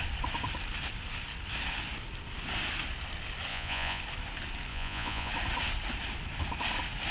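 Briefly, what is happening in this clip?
Plastic tarp rustling and crinkling in irregular bursts as it is rubbed over and draped across a horse's back.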